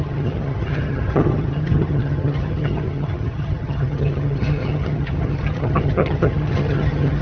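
Wind buffeting the microphone in a low rumble, with a faint steady hum and a few short knocks, the loudest near the end.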